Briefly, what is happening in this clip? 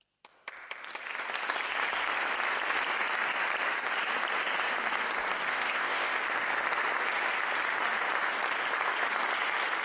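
Audience applauding.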